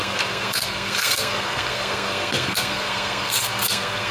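Sharp metal clinks and clacks, about seven in all and scattered over the seconds, as a steel pipe clamp is handled and set onto a wooden boat frame. A steady low hum runs underneath.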